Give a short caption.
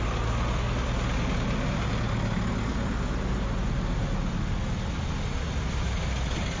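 A line of vintage farm tractors driving slowly one after another through a shallow ford.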